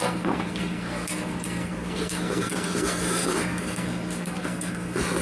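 Metal spoon and ladle clinking lightly against the pan and dishes, a handful of short clinks spread through, over the steady hum of a small handheld fan.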